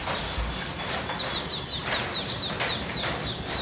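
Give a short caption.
A bird chirping.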